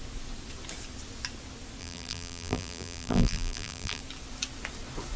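Flintlock pistol's lock being worked empty: a few light clicks, then a single sharp snap about three seconds in as the trigger releases the cock onto the frizzen, followed by a few lighter clicks and knocks of handling.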